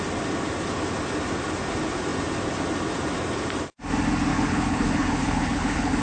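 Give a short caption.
Street traffic with a vehicle engine running steadily, and a car horn tooting several times.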